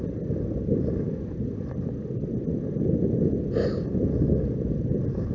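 Wind buffeting the microphone as a steady low rumble, with a brief sharper noise about three and a half seconds in.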